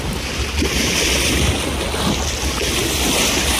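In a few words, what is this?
waves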